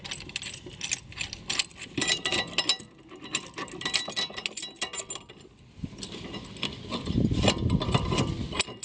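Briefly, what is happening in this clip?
Small metal clicks and clinks as a caliper piston wind-back tool and rear brake caliper parts are handled, with many separate ticks.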